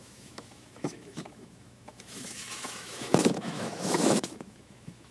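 Certificate folder and items being handled at a lectern close to a handheld microphone: a few light clicks, then about two seconds of rustling with a couple of louder scrapes.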